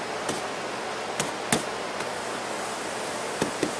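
Several sharp knocks, unevenly spaced, from a rubber mallet tapping the tenons of cedar log legs into the holes of a pine tabletop. The loudest knock comes about two seconds in, and two come close together near the end, over a steady background hiss.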